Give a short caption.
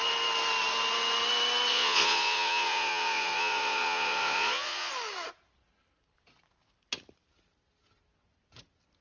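Cordless battery electric chainsaw motor running at a steady high whine, its pitch sagging now and then as the chain cuts into a log.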